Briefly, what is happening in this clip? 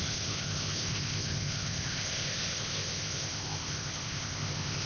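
Steady low hum of an engine running, with an even hiss above it.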